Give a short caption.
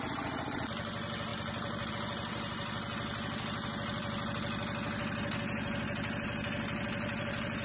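Wood lathe running steadily while a hand-held chisel cuts into a large spinning wooden blank: a continuous motor hum under the scrape of the cut. The sound shifts abruptly a few times, where the footage is cut.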